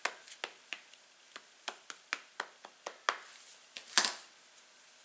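A Memento ink pad dabbed repeatedly against a clear stamp on an acrylic block: a string of light plastic taps, about three a second, then a single louder knock about four seconds in.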